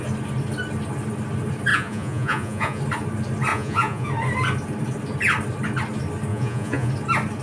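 Rose-ringed parakeet drowsing with its head tucked, giving soft short chirps and squeaks, starting about one and a half seconds in, with a little warbling run in the middle. A steady low hum runs underneath.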